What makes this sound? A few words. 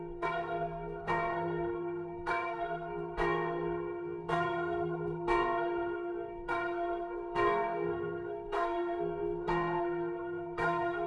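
church bell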